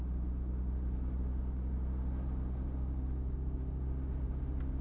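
Steady low drone inside the cabin of a 1997 Honda Civic hatchback at highway cruising speed: the four-cylinder engine's hum under road and tyre noise.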